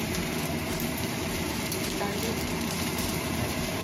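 Fried rice with cabbage and corn sizzling in a frying pan while a wooden spatula stirs and turns it, over a steady low rumble.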